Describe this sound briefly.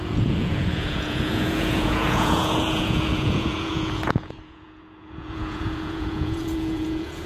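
Level-crossing barrier drive humming steadily as the booms lift to reopen the crossing, over road traffic noise.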